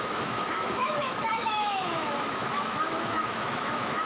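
Children's high voices calling out in short, wavering bursts over a steady, loud rushing noise with a thin constant high tone running through it.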